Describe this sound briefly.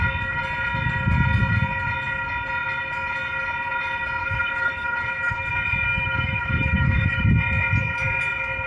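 Railroad grade-crossing warning bell ringing continuously while the crossing signals are active, one steady high-pitched tone. Low rumbles rise and fall underneath now and then.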